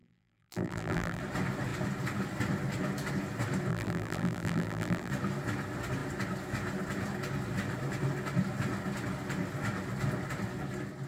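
A 1977 Otsein DL-104 washing machine's motor switches on about half a second in and turns the drum steadily, a low hum with a fine metallic rattle, then cuts out and winds down quickly near the end.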